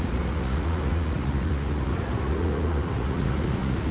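Drinks vending machine running as it dispenses a drink into a cup, a steady low hum with an even rushing hiss.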